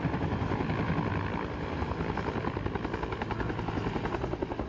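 Huey-type helicopter with a two-bladed main rotor hovering, its rotor beating in a fast, even rhythm over a steady engine rush.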